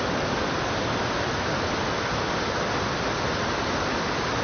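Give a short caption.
Steady rush of flowing mountain water, a continuous hiss.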